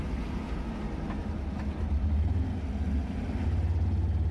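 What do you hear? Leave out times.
Steady low rumble of vehicle engines and road noise while driving on a highway.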